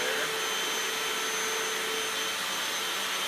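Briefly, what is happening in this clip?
Hoover WindTunnel Rewind bagless upright vacuum cleaner, a 12-amp model, running steadily at full power: a steady whine over the rush of air. It is pushed back and forth over a bare hardwood floor, with no carpet and no dirt to pick up.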